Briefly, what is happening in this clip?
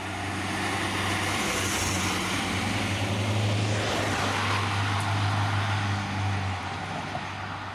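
A Volkswagen light fire engine and the vehicles behind it drive past on a road.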